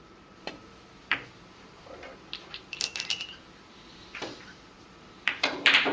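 Sharp clicks of billiard balls and cue on a five-pin billiards table: single knocks, then a short cluster of clicks, then a louder clatter of several quick knocks near the end.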